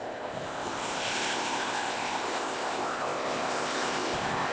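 Steady wash of small sea waves breaking in the shallows.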